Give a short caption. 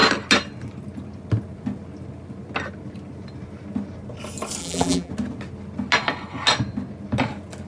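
Kitchen tap running into a stainless steel bowl while green onions are rinsed, stopping and starting.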